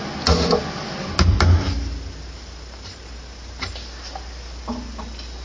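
Air compressor running, then its drive belt comes off with sharp slaps about a half and one and a half seconds in. The compressor pump's running note stops, leaving only a low hum and a few faint ticks.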